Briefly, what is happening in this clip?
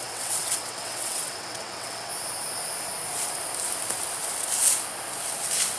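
Steady high-pitched drone of insects.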